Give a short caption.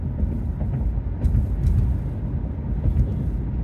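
Road noise inside a moving car's cabin: a steady low rumble of tyres and engine.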